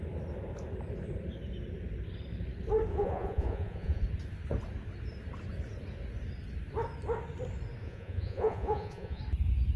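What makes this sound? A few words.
animal calls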